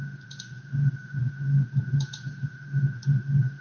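Four light, sharp clicks at a computer: one about half a second in, two close together a little past two seconds, and one just past three seconds. Under them run a faint steady high whine and a low hum.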